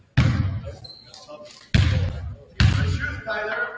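A basketball bounced three times on a hardwood gym floor, each bounce echoing in the hall: the shooter's dribbles before a free throw.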